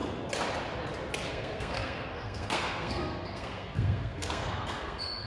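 Badminton rackets striking shuttlecocks, several sharp knocks at uneven intervals over a steady gym-hall hubbub, with a few short high squeaks of court shoes on the wooden floor.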